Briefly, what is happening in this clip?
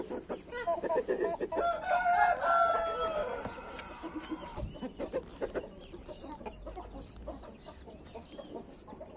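Índio roosters crowing.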